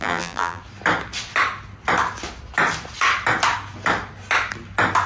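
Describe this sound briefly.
A table tennis rally.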